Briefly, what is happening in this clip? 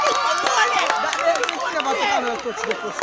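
Several voices of a football crowd shouting and calling over one another, with scattered sharp clicks among them.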